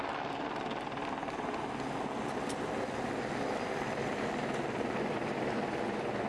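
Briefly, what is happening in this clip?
Steady drone of a helicopter overhead, mixed with the engines of race motorcycles passing.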